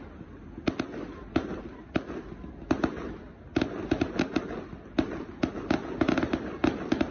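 Aerial fireworks going off: a run of sharp bangs and crackles at uneven intervals over a low rumble, coming faster and thicker from about three and a half seconds in.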